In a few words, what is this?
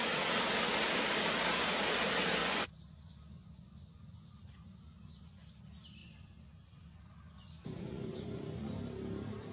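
bird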